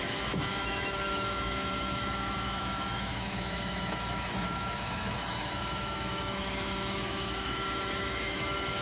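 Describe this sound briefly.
Roomba robot vacuum running on a hardwood floor: a steady motor and brush whine made of several constant tones, with a couple of brief knocks.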